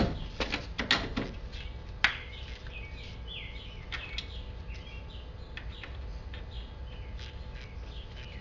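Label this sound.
hand tools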